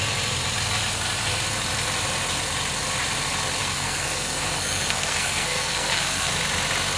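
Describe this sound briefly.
Steady, machine-like background drone with hiss at an even level.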